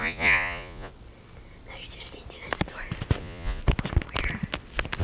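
A brief whispered voice at the start, then a quiet moment, followed by a run of irregular light knocks and clicks that grows busier toward the end.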